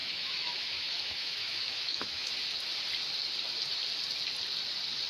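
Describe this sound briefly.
Heavy rain falling steadily on a waterlogged courtyard, an even hiss with a few faint drop ticks.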